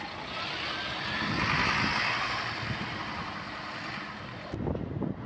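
A Translink Goldline coach drives past and away, its engine and tyre noise swelling to a peak about one and a half to two seconds in, then fading. From about four and a half seconds in, wind gusts on the microphone take over.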